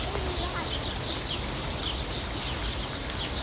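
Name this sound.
bird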